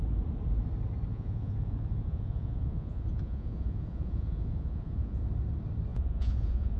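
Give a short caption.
Steady low rumble of road and engine noise inside a Ram pickup truck's cab while it drives on the highway.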